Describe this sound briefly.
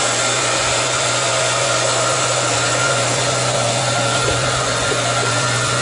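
Rotary floor machine running, its rayon-blend cleaning pad spinning on low-pile carpet.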